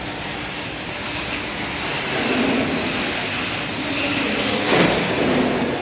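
Steady mechanical hum and hiss of packing machines running, with one sharp clack about five seconds in.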